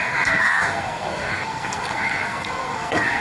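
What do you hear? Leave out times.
Crows cawing repeatedly in the background, harsh calls in quick runs.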